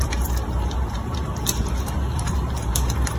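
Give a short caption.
Meatballs and thick gravy simmering in a cast-iron skillet, with scattered small pops and the occasional scrape of a utensil, over a steady low hum.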